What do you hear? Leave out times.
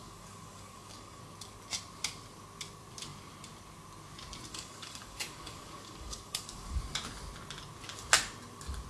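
Irregular small clicks and taps of plastic parts as a plastic quartz clock movement is handled and its pieces are worked apart and fitted back.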